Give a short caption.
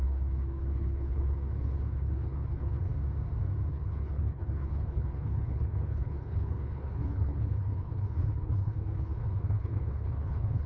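Diesel railcar engine pulling away under power.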